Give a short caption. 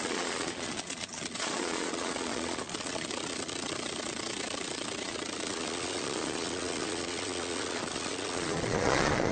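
Liberty L-12 water-cooled 45° V-12 aircraft engine running steadily through short open exhaust stacks.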